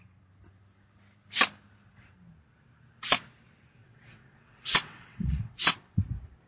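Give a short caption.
Pump-action plastic water blaster being pumped and fired.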